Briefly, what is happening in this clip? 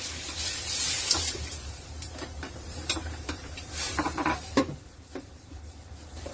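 Wok cooking: stretches of hissing sizzle, with scattered clicks and knocks of a utensil against the pan, over a steady low hum.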